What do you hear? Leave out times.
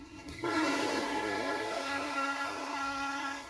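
The horn of ALCO S2 diesel switcher #75 sounding a chord of several notes: a short blast.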